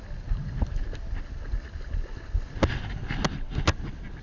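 Wind buffeting the microphone in a low, steady rumble, with three sharp clicks in the second half.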